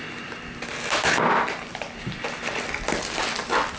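Shipping packaging being handled: a loud rustling crinkle about a second in, then light crackles and taps.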